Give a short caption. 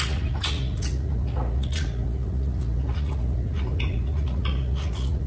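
A man chewing a mouthful of beef burger: small irregular mouth clicks, over a steady low hum.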